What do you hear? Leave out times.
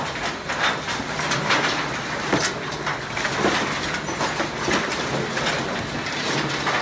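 Rotating trommel screen running with mixed rubbish tumbling through its perforated steel drum: a steady hum under continuous, irregular clattering and knocking.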